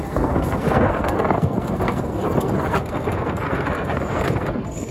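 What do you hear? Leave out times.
Strong wind buffeting the microphone aboard a sailing boat under way: a loud, gusty rumble that rises and falls.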